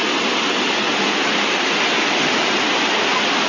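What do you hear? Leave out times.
Muddy flash-flood water rushing down a street: a steady, loud rush of fast-flowing water.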